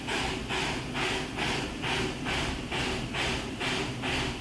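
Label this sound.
steam locomotive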